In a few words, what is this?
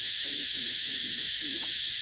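insects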